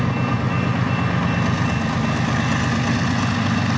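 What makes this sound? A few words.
crossing bell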